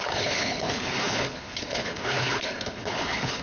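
Handling noise from a PVC-pipe potato cannon being cleaned: a rubbing, brushing sound at first, then scattered light clicks and knocks of the plastic pipe.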